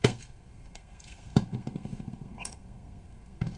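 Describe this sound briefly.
About half a dozen separate light clicks and taps of a slim metal tool and the small diecast casting being handled, as the drilled-out rivet is picked clear and the baseplate of a Matchbox Cadillac Ambulance is worked loose from the body.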